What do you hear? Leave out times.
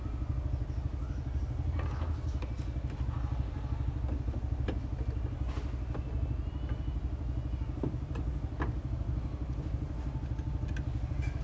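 A motor vehicle engine idling with a steady low hum. Small clicks and rattles from plastic parts and a wiring connector being handled sound over it.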